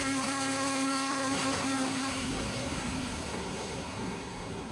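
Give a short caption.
A DF11 diesel-electric locomotive hauling a passenger train slowly through a station.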